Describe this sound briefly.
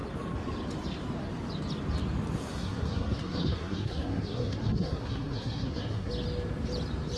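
Small birds chirping: many short, high chirps in quick succession, going on throughout, over a low, steady hum of town background noise.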